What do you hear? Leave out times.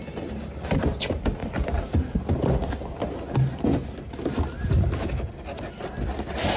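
Large cardboard toy box being handled and opened.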